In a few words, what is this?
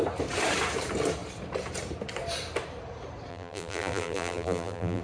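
footsteps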